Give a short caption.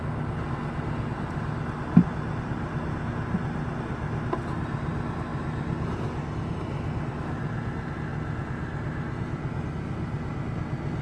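Steady drone of a portable plug-in car heater fan blowing at the windshield, over the car's engine running at idle.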